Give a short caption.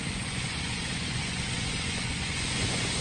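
Band saw mill running steadily while its blade saws through a heavy block of timber: a continuous loud machine hiss and rumble with a thin high steady tone, shifting slightly a couple of times as the cut goes on.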